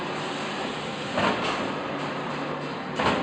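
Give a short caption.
Steel coil-processing line running as sheet steel unwinds from the coil through its rollers.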